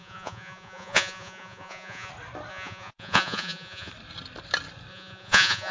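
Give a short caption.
About a dozen sharp, separate knocks of a heavy knife striking.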